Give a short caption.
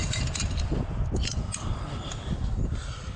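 Metal climbing gear clinking and ticking against itself on the harness while a climber moves up rock, with short sharp clicks scattered through.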